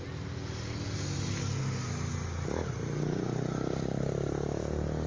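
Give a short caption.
A motor vehicle driving past.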